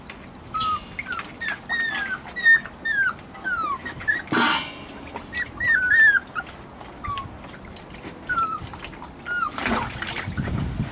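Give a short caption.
Puppies whining and yelping in many short, high-pitched cries that drop in pitch.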